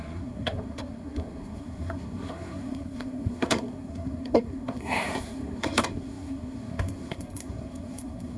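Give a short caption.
Small metal parts and hand tools being handled inside an open amplifier chassis: scattered light clinks and taps.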